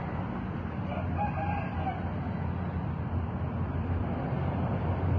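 A rooster crowing once, briefly, about a second in, over a steady low background rumble.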